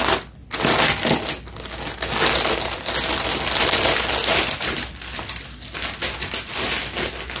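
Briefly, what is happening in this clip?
Clear plastic packaging of a cross-stitch kit crinkling and rustling as it is handled and opened by hand.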